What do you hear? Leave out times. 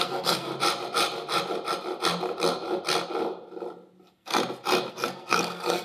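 Hand-sawing a dovetail joint in hardwood. Brief pencil scratching while the lines are marked gives way to a dovetail backsaw cutting down the marked lines in fast, even strokes, in several bouts with short pauses.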